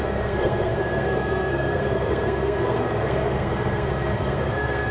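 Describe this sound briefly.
Tour helicopter heard from inside the cabin during landing: a steady low drone with a thin, steady high whine over it, unchanging throughout.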